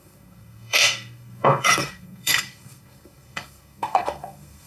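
A metal spoon clinking and tapping against a white plate and a glass bowl as grated cheese is scraped off into the bowl: four sharp clinks from about a second in, then a few softer knocks near the end.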